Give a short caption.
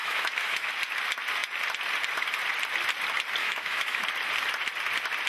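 Large theatre audience applauding steadily.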